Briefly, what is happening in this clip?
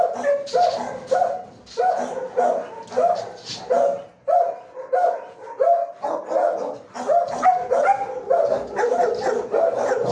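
Shelter dogs barking in rapid, steady runs of barks, with a few short pauses.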